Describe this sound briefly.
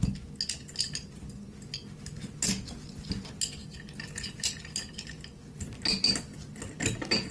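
Scattered small metallic clicks and clinks of Colt 1911 pistol parts (slide, barrel, recoil spring and guide rod) being handled and fitted together during reassembly.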